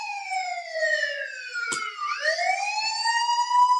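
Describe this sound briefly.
Police siren wailing.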